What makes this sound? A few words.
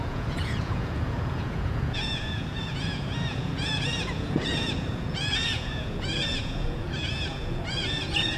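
animal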